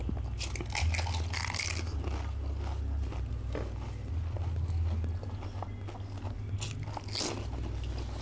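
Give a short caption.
Crisp panipuri shells being bitten, crunched and chewed, with a few sharp crunches.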